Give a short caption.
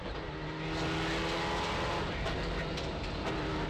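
Mitsubishi Lancer Evolution IX rally car's turbocharged four-cylinder engine at full stage pace, heard from inside the cabin. It climbs in pitch through each gear and drops back sharply at the shifts and lifts for corners, over a run of sharp clicks and knocks.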